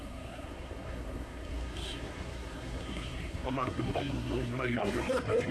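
Low, steady rumble of a traffic jam of cars, with men's voices talking over it from about four seconds in.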